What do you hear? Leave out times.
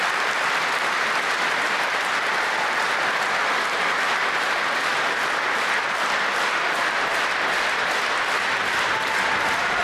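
A large audience applauding, loud and steady, sustained without a break.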